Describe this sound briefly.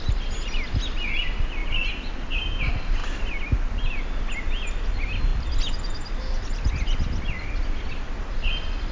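Wild songbirds chirping and singing over and over, many short calls and trills overlapping, over a steady low outdoor rumble.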